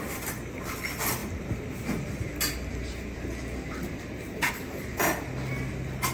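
Scattered light clicks and taps, the sharpest about four and a half seconds in, over low room noise; a low steady hum comes in just past the middle.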